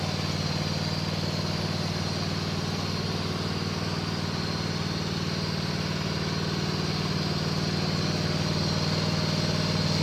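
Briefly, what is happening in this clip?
John Deere Z425 zero-turn mower's engine idling steadily, an even low-pitched running note that holds the same pitch throughout.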